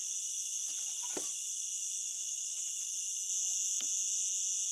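Steady chorus of night insects such as crickets, a constant shrill drone at two high pitches. Two light knocks, about one and a half and four seconds in, come from the glass jar and steel cup being handled.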